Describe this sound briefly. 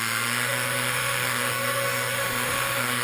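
Yamaha SuperJet stand-up jet ski's two-stroke engine running at a steady pitch under way, over a rush of water spray.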